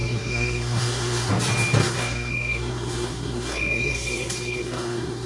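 Steady hum of a small neighbouring refrigerator's compressor running. The Beverage-Air unit's own compressor is not running. A few knocks from handling the cabinet come about one and a half seconds in, and a faint high tone comes and goes about every two seconds.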